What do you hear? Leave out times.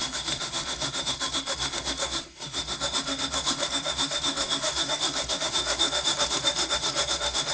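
Hacksaw sawing back and forth across the head of a small metal screw held in pliers, cutting a straight slot so it can be turned with a flat-blade screwdriver. A few clinks of tools being handled come first.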